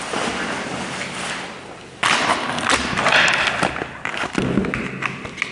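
Crumpled foil wrapping being handled and opened: soft rustling at first, then from about two seconds in louder crinkling and crackling with many sharp clicks and taps.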